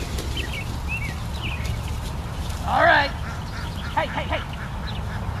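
A sheep bleats once, loud and wavering, about two and a half seconds in, followed by a few shorter calls a second later. Small birds chirp faintly in the background over a steady low rumble.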